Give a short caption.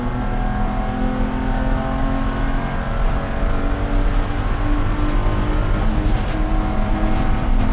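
Inside the cabin of a BMW Spec E46 race car, its straight-six engine running hard under race load, rising in pitch as it accelerates through the gears.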